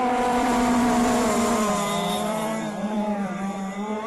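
Engines of radio-controlled racing boats running flat out with a loud, steady, high-pitched whine. About two seconds in, the pitch drops. After that, two or more engine tones rise and fall and overlap.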